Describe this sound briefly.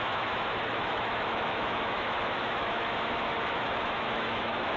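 Small aircraft in flight, heard from a camera on board: a steady loud rush of engine, propeller and wind noise, with faint humming engine tones that swell a few times.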